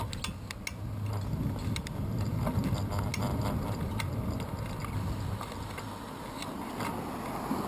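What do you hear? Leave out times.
Bicycle rolling over asphalt, picked up by a handlebar-mounted camera.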